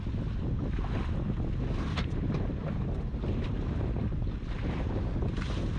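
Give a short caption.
Wind buffeting the microphone, a steady low rumble, with a few scattered light knocks and clicks.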